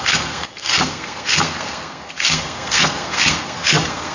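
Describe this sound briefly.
Chinese cleaver chopping green onion on a thick round wooden chopping block.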